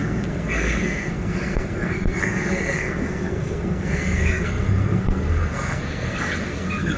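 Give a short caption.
Crows cawing on and off, with a few sharp clicks scattered through.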